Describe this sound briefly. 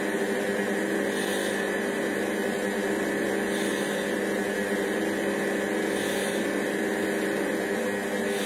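Cecotec Mambo 8590 kitchen robot running steadily while it cooks at 100 degrees, its motor and heater giving a constant hum.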